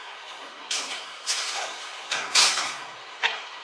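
A metal springform cake pan sliding onto a wire oven rack, making four or five short scraping rattles, the loudest about two and a half seconds in, over a steady hum.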